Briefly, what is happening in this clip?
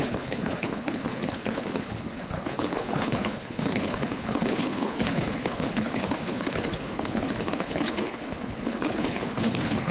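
Aerial fireworks display: a dense, continuous barrage of shell bursts and crackling, with many sharp pops following one another.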